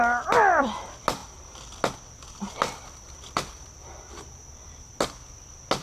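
Glock 78 field knife, a carbon-steel clip-point blade, chopping into a rotten fallen branch: sharp strikes about every three-quarters of a second, about ten in all, with a short pause around three and a half to four and a half seconds in. A man's voice grunts over the first strikes and briefly again near the end.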